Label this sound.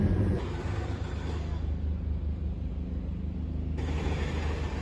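street traffic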